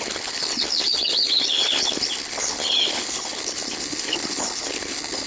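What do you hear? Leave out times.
Birds chirping and calling in short, repeated phrases over a steady high-pitched hiss.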